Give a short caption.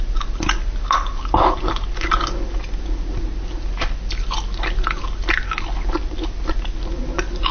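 Close-miked chewing of soft Hubba Bubba bubble gum: a string of small, irregular mouth clicks.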